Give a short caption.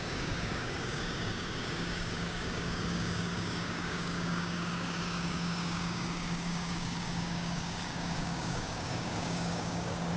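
Gulfstream GV business jet's twin Rolls-Royce BR710 turbofans running at taxi power. A steady whine over a low hum.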